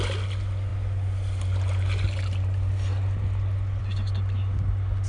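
Water splashing and sloshing as a hooked carp thrashes in a landing net drawn in at the bank, in irregular bursts over a steady low hum.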